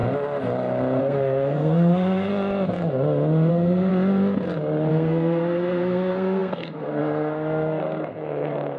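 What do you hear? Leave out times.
Subaru Impreza rally car's flat-four engine accelerating hard through the gears, the revs climbing and dropping back at each shift, with a few sharp cracks along the way.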